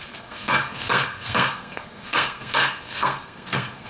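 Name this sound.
knife chopping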